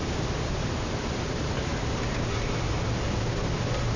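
Room tone: a steady hiss with a faint low hum underneath, unbroken and without events.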